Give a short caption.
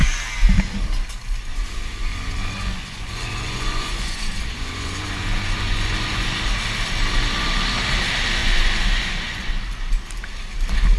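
Motocross bike engine revving up and falling back again and again as the rider accelerates and shifts along a rough trail, with constant low wind rumble on a helmet-mounted microphone and occasional knocks from the bumps.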